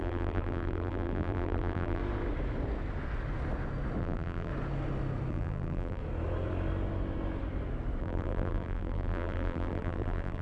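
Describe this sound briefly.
Motorcycle engine running while riding, its pitch rising and falling with throttle and gear changes.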